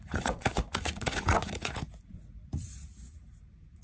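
Tarot cards being shuffled and handled: a quick run of crisp flicks and taps for about two seconds, then a brief soft slide a little before the end.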